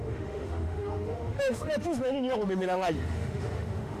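A man talking, over a steady low engine rumble from a vehicle in the background.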